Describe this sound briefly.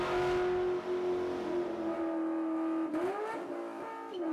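Corvette C7 V8 revving hard on a chassis dyno.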